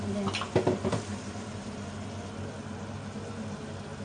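Kitchen sounds at a stove: a quick cluster of knocks about a second in as a wooden spatula and an electric kettle work over a pan of tomato sauce, over a steady low hum.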